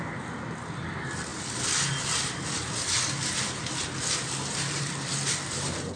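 Gloved hand stirring dry flour with yeast, salt and sugar in a bowl: a dry rustling and scraping in uneven strokes. It starts about half a second in and stops about five and a half seconds in.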